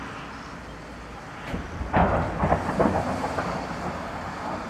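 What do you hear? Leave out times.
Distant shelling by Uragan multiple rocket launchers.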